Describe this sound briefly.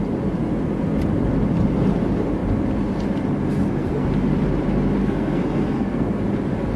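Car driving slowly.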